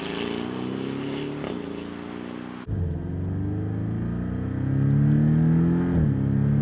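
Porsche 718 Boxster S's 2.5-litre turbocharged flat-four accelerating hard through the gears. Its pitch climbs and drops at each upshift, about one and a half seconds in and again near the end. About two and a half seconds in, the sound changes from the car heard from outside as it drives past to a louder engine heard inside the cabin.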